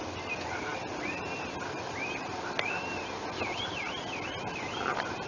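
A bird singing in the garden: a run of clear whistled notes that swoop up and down, coming faster in a quick warbling run around the middle, with a couple of sharp clicks.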